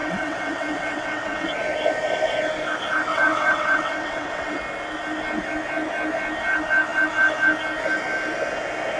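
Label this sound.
hot-air dryer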